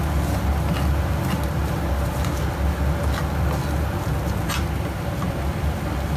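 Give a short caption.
Wooden spatula stirring and scraping rice and scrambled egg around a nonstick frying pan, with sharp taps of the spatula against the pan now and then.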